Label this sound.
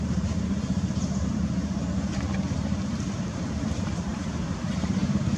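vehicle engine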